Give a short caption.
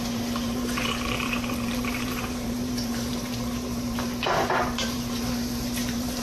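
Wooden spoon stirring meat and vegetables in red wine in an enameled cast-iron Dutch oven, over a steady low sizzle.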